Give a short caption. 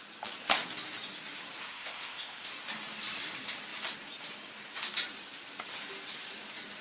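Scattered sharp clicks and taps over a faint steady hiss as a pair of wet scarlet macaws clamber and flap about a metal cage under a shower of water.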